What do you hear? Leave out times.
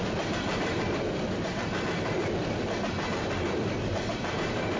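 Freight train cars rolling steadily past, their steel wheels making a continuous clickety-clack on the rails.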